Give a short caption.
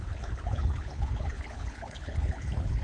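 Water trickling steadily.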